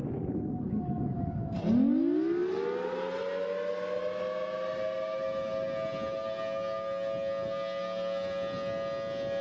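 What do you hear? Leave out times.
Federal Signal Thunderbolt 1000T outdoor warning siren sounding its attack (wail) signal.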